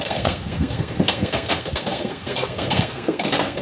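Irregular sharp clicks and knocks of wooden chess pieces and chess-clock buttons from nearby blitz games, over a low, uneven background sound.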